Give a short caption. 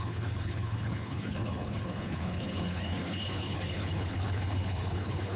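Train running: a steady low rumble with a fast, even clatter and faint steady tones above it.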